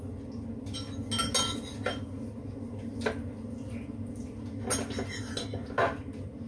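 Spoons and hands clinking against ceramic plates at a dinner table: a few separate sharp clinks, the loudest about one and a half seconds in and again near the end, over a steady low hum.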